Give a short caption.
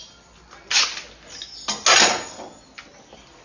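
Power drill boring holes through the sheet-metal rear body panel for plug welds.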